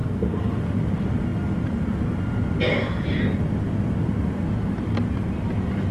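Steady low electrical hum with no speech over it. A brief, faint sound comes about halfway through, and small clicks come near the end.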